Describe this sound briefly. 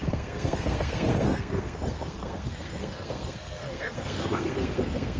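Wind buffeting the microphone in uneven gusts, over the steady hiss and engine drone of a trailer-mounted pressure washer running.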